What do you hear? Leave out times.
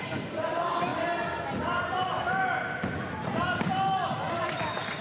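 A basketball bouncing on a hardwood gym floor, with many voices of players and spectators talking and calling out over each other in a large echoing gym.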